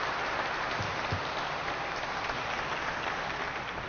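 Audience applauding: a steady patter of many hands clapping that begins to ease off near the end.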